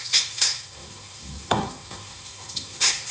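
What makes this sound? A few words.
spice mill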